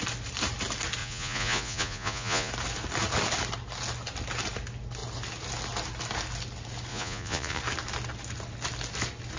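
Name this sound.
paper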